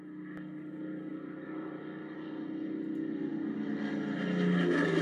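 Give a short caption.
A motor vehicle engine running.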